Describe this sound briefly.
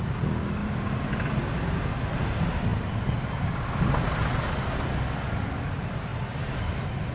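Steady road and traffic noise from moving through a street, with wind rumbling on the microphone.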